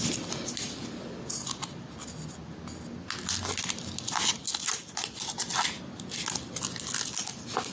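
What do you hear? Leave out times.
A foil trading-card booster pack crinkling and being torn open by hand, in irregular clusters of sharp crackles and rips with short pauses between.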